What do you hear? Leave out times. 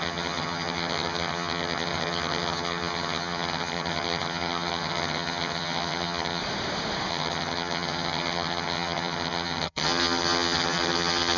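Mountain stream rushing over rocks: a steady water noise.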